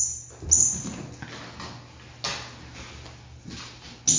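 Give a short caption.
A kitten batting a small rattling cat toy across a wooden floor: three short high-pitched rattles.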